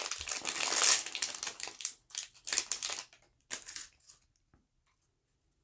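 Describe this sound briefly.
Foil wrapper of a Panini Complete basketball card pack crinkling and being torn open by hand.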